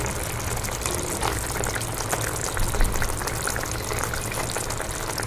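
Spicy fish gravy bubbling and sizzling in a nonstick frying pan, with a constant light crackle. A couple of soft knocks about two and a half seconds in as the slotted spatula moves the fish in the pan.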